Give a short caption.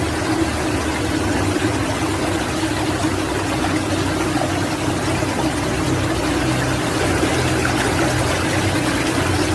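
Steady rush of water flowing through a stone culvert.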